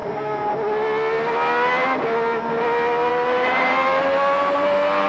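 Onboard sound of a 1991 Ferrari Formula 1 car's 3.5-litre V12 engine at racing speed. The revs dip slightly early on, break briefly about two seconds in, then climb steadily as the car accelerates.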